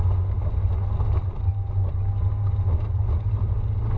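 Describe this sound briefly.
Off-road vehicle driving up a rough gravel forest track: a steady, loud low rumble of engine and tyres with a faint whine that drifts up and down, and a few sharp knocks from the stony road.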